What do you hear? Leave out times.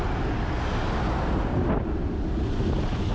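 Wind buffeting the microphone of a bicycle-mounted action camera while riding: a steady, heavy rumble.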